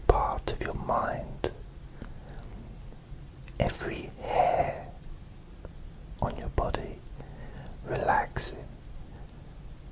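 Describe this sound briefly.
A man whispering close to the microphone, in short phrases with pauses between them.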